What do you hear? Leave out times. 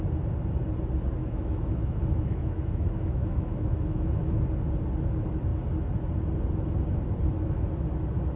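Road noise inside a car's cabin at highway speed: a steady low rumble of tyres on pavement and wind, with a faint steady hum.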